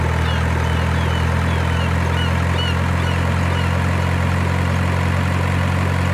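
Steady low engine drone at constant speed, the simulated diesel sound of a toy RC dump truck, with a run of short high chirps, about two a second, over the first half.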